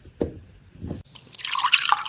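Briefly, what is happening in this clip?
A liquid quicksand shaker tile, an acrylic case of quicksand oil with glitter and sequins, being tilted and turned in the hands: the oil sloshing and trickling inside, with small clicks of the case in the hand.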